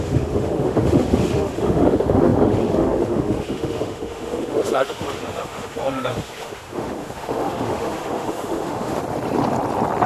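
Strong wind buffeting the microphone in gusts, over choppy reservoir water lapping at the shore.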